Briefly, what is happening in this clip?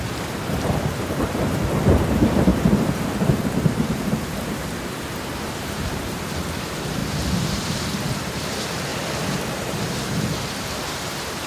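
Steady rain falling, with low rumbles of thunder that swell and fade several times.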